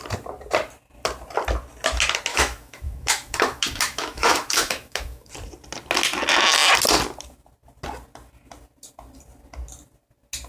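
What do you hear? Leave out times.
Clear plastic toy packaging crinkling and crackling in irregular bursts as it is worked and pulled open to free the figure.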